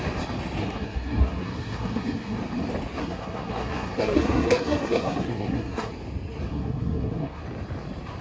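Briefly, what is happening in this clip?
Freight cars of a short train rolling past at about 55 mph.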